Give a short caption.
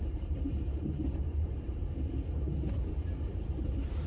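Passenger train running at speed, heard from inside a carriage: a steady low rumble.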